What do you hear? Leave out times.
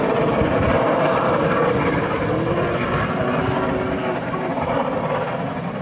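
Three-cylinder LMS Royal Scot class 4-6-0 steam locomotive working under steam with its train of coaches, a continuous exhaust and running rumble that slowly fades as the train draws away.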